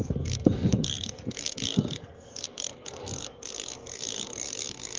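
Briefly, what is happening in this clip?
Spinning reel being cranked.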